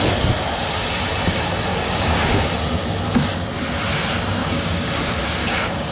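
Shop vacuum running steadily while its hose nozzle sucks PVC dust and chips off a CNC router bed, with a few sharp clicks along the way.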